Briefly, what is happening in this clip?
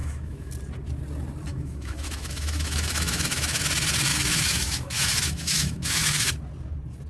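Soft, dusty cement chunks being snapped and crumbled, sped up to double speed.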